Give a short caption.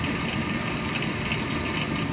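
Small balls in a water-filled volcano lamp tapping and clicking continuously against the base of the tank as they are pushed up and sink back, faint, with a steady low hum underneath.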